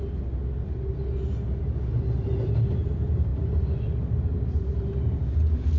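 Double-stack intermodal freight train rolling past a grade crossing, a steady low rumble heard through the closed windows of a car.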